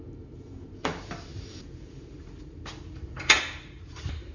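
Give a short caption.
Toilet-cubicle door and latch being handled: about five sharp knocks and clicks.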